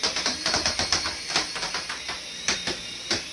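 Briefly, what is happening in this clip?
Small coaxial-rotor toy RC helicopter flying, its electric motors and rotors giving a steady high whine that wavers slightly in pitch.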